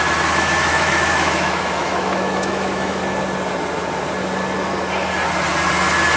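A tow truck's engine running steadily with a constant low hum and a thin steady high whine above it.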